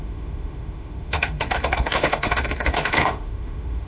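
Typing on a computer keyboard: a quick run of keystrokes lasting about two seconds, starting about a second in.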